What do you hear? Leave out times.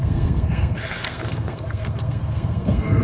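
Wind buffeting the microphone in a low, steady rumble.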